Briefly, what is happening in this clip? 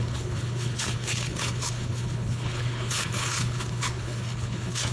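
A soap-soaked cellulose sponge being torn apart by hand in sudsy water.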